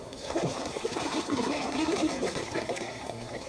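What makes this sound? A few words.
cassette toilet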